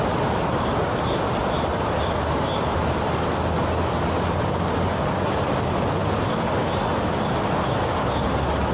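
Steady rushing of a swollen, fast-flowing river, with a low rumble underneath. Faint high bird chirps repeat about twice a second, in two short runs.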